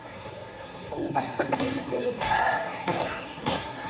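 Indistinct voices chattering in a large gym hall, with several sharp knocks in the second half.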